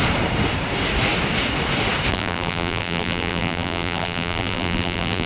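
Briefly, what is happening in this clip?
A New York City subway train running over the Williamsburg Bridge's steel tracks: a steady loud rumble with wheels clattering over the rail joints. A faint high whine comes and goes.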